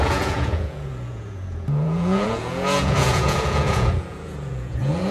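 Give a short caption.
VUHL 05's turbocharged four-cylinder engine running under way.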